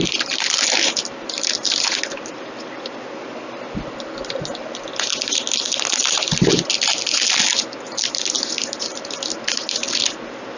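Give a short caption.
Trading-card pack wrappers crinkling and tearing open, with cards being handled.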